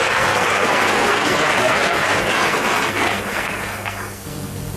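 Audience applauding, the clapping dying away about four seconds in; a faint steady hum of several tones starts just after.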